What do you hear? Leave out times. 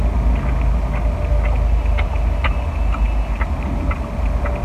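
A person chewing food with the mouth open, a scatter of small wet smacking clicks, over a steady low rumble.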